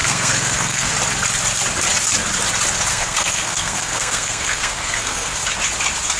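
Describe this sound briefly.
Pigs feeding on greens.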